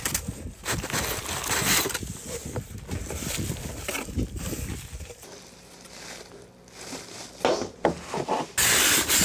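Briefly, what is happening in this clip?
A cardboard shipping box being cut open and unpacked: packing tape slit, flaps opened, and paper and plastic-wrapped parts handled, giving irregular rustling, crinkling, scrapes and knocks.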